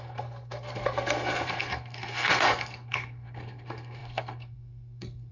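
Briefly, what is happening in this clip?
Funko Pop box being unpacked: cardboard and a clear plastic clamshell insert rustling and crinkling as they are pulled out and opened.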